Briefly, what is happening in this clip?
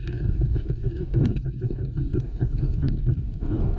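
Underwater noise picked up by a diver's camera: a steady low rumble of moving water, with a few sharp clicks.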